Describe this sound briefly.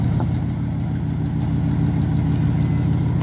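Cadillac Sedan de Ville's V8 idling steadily.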